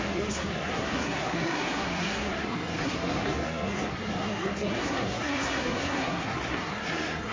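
Supercross motorcycles racing, several engines at once with their pitch rising and falling as the riders work the throttles, over a dense steady wash of noise.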